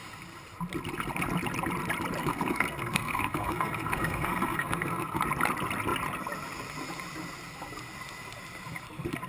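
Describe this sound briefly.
Underwater, muffled through a camera housing.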